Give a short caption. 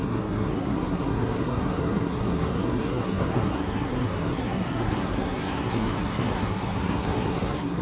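Steady rushing noise of wind buffeting the microphone, with surf washing on the beach underneath.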